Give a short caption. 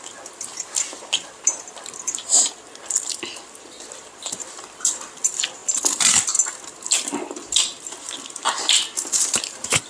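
Close-miked eating by hand: wet chewing and lip smacks with many short, irregular clicks, and fingers squishing curry-soaked rice against an aluminium-foil sheet.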